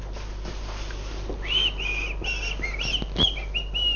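A quick run of about eight short, high whistled notes starting about one and a half seconds in, with a single light click among them.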